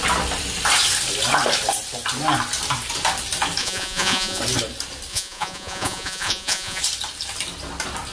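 Pork skin pieces frying in hot oil in a saucepan, sizzling steadily, with frequent sharp clicks and scrapes of metal tongs stirring and turning them in the pot.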